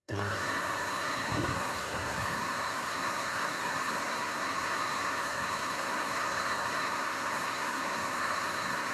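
Air compressor running, really loud: a steady hum and hiss that cuts in abruptly a moment in and holds steady. It mixes with the hiss of compressed air driving a small model oscillating steam engine.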